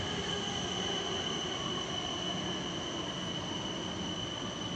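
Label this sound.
light rail train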